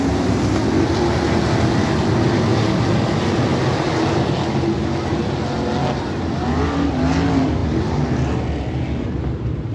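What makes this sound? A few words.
race cars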